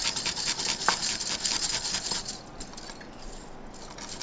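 Garlic cloves being grated on a stainless steel rasp grater: quick, repeated metallic rasping strokes. The strokes ease off for about a second past the middle, then start again near the end.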